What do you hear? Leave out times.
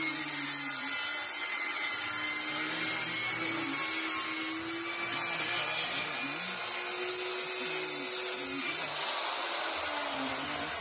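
Corded handheld electric power tool running continuously as it works along a plywood edge.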